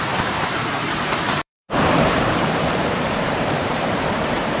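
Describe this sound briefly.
Creek water rushing over rocks in a steady, even rush.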